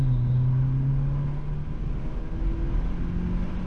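Skoda Octavia RS245's turbocharged 2.0 TSI four-cylinder running through a Milltek and Borla GPF-back exhaust, heard from inside the cabin with the windows down while driving: a steady low exhaust rumble over road noise, its pitch climbing slightly.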